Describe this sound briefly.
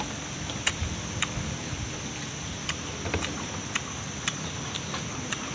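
Close-up chewing and crunching of raw vegetables: irregular sharp crisp clicks, about a dozen.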